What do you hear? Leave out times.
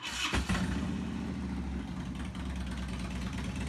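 Harley-Davidson Twin Cam 88 V-twin of a 2002 Road King Classic being started.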